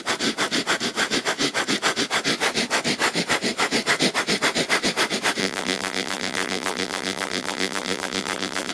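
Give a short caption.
Breath of fire (kundalini yoga): a man's rapid, even, forceful breathing through the nose, kept up without a break.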